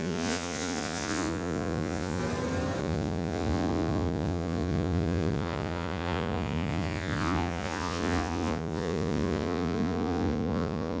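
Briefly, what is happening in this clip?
Several classic racing motorcycle engines running and being revved together while waiting to start.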